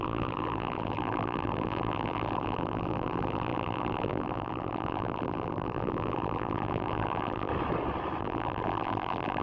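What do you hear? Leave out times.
Mercedes-Benz Unimog truck engine running steadily as the truck drives over rough grassland, heard from on top of the vehicle.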